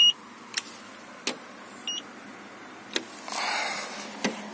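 Handheld paint-thickness gauge giving two short high beeps, each marking a reading as its probe is set on the car's body panel. Sharp clicks come as the probe touches the metal, and a brief rush of noise follows about three and a half seconds in.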